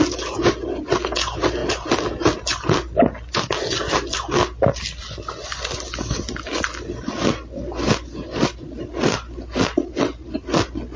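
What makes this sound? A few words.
ice chewing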